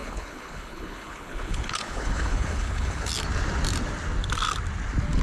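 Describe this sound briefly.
Sea waves washing over rocks.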